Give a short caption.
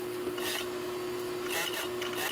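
Cloth rustling and rubbing as suit fabric and lining are handled and shifted about at a sewing machine, in irregular short bursts, over a steady hum.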